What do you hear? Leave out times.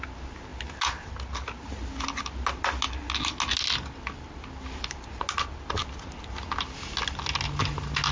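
Small plastic clicks and taps as a toy-telephone candy dispenser is handled, its buttons, handle and little candy tray clicking irregularly, a few clicks louder than the rest.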